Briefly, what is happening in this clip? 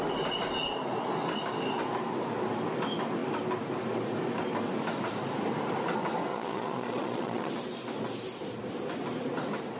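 Seibu Ikebukuro Line electric train running past at speed.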